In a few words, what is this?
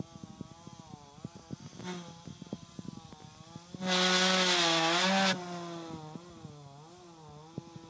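chainsaw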